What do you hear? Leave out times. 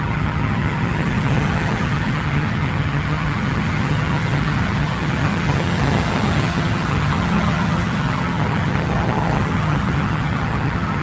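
Twin turboprop engines and propellers of a Bombardier Dash 8 Q400 running at taxi power. It is a steady drone and hiss with low propeller hums that waver and swell as the aircraft turns and rolls past.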